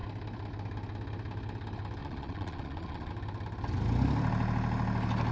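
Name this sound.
tractor engine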